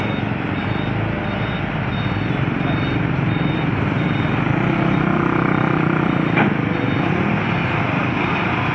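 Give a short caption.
Hino 500 tractor unit's diesel engine running as it reverses a loaded semi-trailer.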